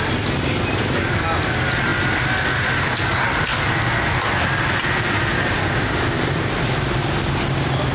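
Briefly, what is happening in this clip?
Steady low rumble of street traffic, with occasional knocks of a cleaver on a wooden chopping block and brief voices in the background.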